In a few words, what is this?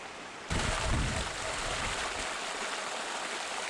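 stream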